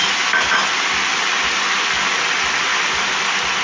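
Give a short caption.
Spam slices sizzling in a frying pan as a soy sauce and sugar mixture is poured over them: a steady frying hiss.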